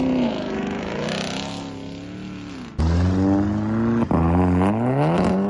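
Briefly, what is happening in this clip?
Several cars accelerating hard one after another, engines revving up and dropping back repeatedly as they pull away.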